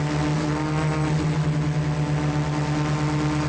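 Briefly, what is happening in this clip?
A quadcopter's electric motors and propellers, heard up close from on board: a steady, loud buzzing whine whose pitch wavers as the throttle changes.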